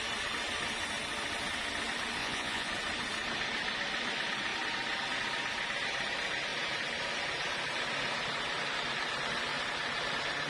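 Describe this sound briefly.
Band sawmill running steadily, its blade sawing through a squared acacia log, with a constant high hum over the machine noise.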